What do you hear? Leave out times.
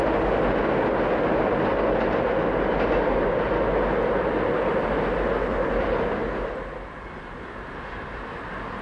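Trains crossing a steel girder railway bridge.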